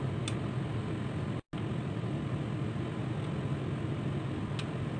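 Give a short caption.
Steady rushing noise of a pot of pork nilaga broth boiling on the stove.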